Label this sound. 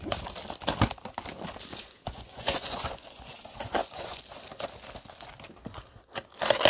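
plastic wrap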